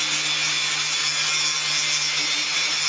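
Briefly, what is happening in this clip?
Bosch angle grinder running steadily with its disc grinding down spot welds on sheet steel, cleaning them up flush before body filler.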